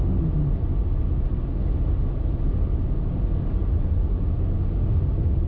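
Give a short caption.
Steady low rumble of a car driving down a highway, with engine and tyre noise heard from inside the cabin.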